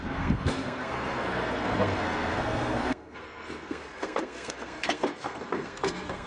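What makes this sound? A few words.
footsteps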